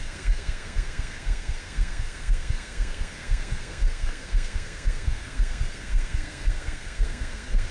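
Wind buffeting the action camera's microphone in irregular low thumps, over a steady faint hiss, with a sharp click near the end.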